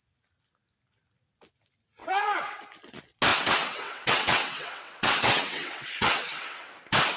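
A man yells once, then a 9mm CZ P-01 pistol fires seven shots over about four seconds, two of them as quick double taps, each shot ringing out with an echo. A steady high insect trill runs beneath until the shooting starts.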